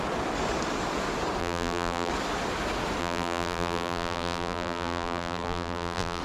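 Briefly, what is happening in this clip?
Fast river rapids rushing steadily, with a few faint ticks now and then.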